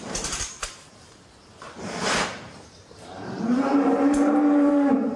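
Holstein cow in labour mooing once, a long steady low about three and a half seconds in, while the calf is being pulled with a calving jack. A few sharp clicks and a short hiss come before it.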